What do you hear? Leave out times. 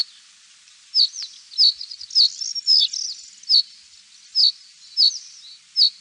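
Small birds chirping.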